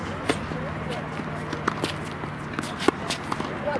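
Tennis ball being struck and bouncing during a singles rally on a hard court: sharp pops about half a second, two seconds and three seconds in, over steady court background noise with a low hum.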